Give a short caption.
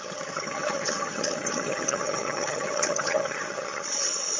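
Scuba regulator breathing heard underwater.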